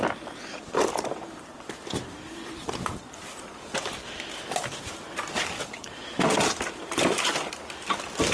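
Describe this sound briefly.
Irregular knocks, scrapes and clatters of someone moving about and handling objects.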